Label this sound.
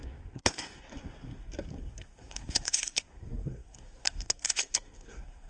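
gunfire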